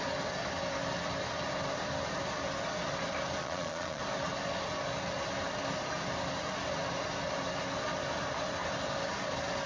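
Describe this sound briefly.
Countertop blender motor running steadily, blending mango with sugar and water: a constant whir that holds one pitch throughout.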